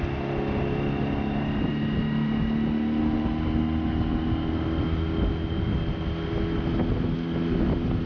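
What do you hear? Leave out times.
Outboard motor driving a small dinghy along at speed, with its wake splashing beside the hull.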